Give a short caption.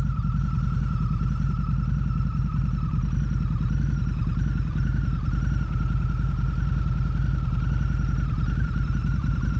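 Harley-Davidson Night Rod Special's liquid-cooled Revolution V-twin idling steadily through aftermarket Vance & Hines exhausts. A steady high whine runs over the exhaust note.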